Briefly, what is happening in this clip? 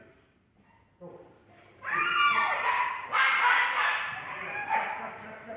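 A dog barking and yipping repeatedly in sharp, irregular bursts, each bark echoing in a large hall.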